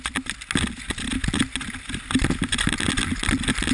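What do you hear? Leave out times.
Mountain bike riding fast down a rough, wet, muddy track: a constant rattle and clatter of the bike over bumps, with wind rumbling on the microphone and tyres running through mud and puddles.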